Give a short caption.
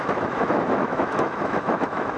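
Steady rush of wind over the microphone of a camera on a bicycle at speed on a downhill road, with road noise mixed in.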